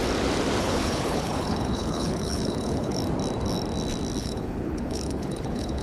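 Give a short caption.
Turbulent river water rushing and churning in a steady, continuous wash.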